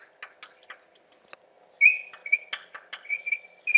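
Chalk writing on a blackboard: a string of light taps and clicks over the first two seconds, then short, high chalk squeaks repeating through the second half.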